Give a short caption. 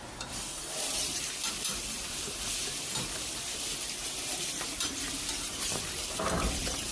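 Kitchen cooking sounds.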